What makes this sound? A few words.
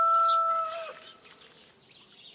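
rooster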